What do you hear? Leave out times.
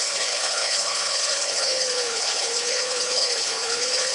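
Air-powered hand grinder running under load against the metal of a boat's hull, its pitch wavering as it bites.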